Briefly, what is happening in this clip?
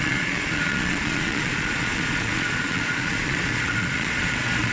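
Wood-plastic composite factory machinery (extruders, mixers, fans) running: a loud, steady industrial din with a constant high whine over a lower hum.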